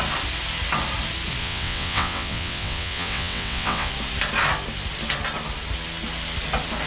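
Bacon, jalapeño slices and mushrooms sizzling steadily on a hot flat-top griddle, with metal spatulas scraping and clicking against the griddle now and then as the vegetables are turned.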